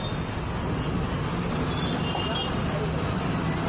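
Steady road-traffic noise with a low rumble from a busy street, with a couple of light clicks about two seconds in.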